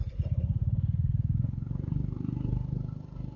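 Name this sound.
rumble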